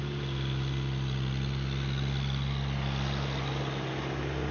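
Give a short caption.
Mahindra eMax 20S HST compact tractor's small three-cylinder diesel running steadily while clearing snow.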